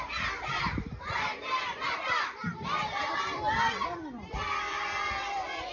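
A crowd of children shouting and calling out together, many high voices overlapping.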